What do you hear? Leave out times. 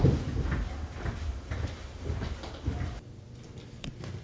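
Footsteps on a hard floor, soft and irregular.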